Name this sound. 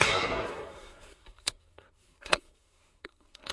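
rifle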